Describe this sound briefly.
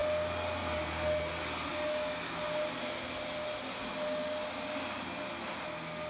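Dyson DC24 upright ball vacuum cleaner running while being pushed over carpet and rugs: a steady motor whine over rushing airflow noise.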